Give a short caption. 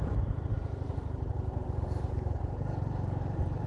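Riding on a motorcycle.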